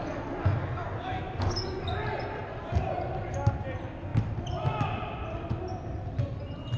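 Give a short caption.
Basketball game in a large echoing gym: a ball bouncing on the hardwood court among a steady mix of shouting and talking from players and spectators.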